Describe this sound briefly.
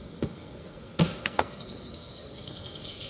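Small axe knocking and chopping on wood.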